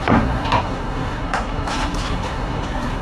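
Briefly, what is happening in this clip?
A few short clicks and soft knocks from handling food and tableware while eating at a table, over a steady low hum.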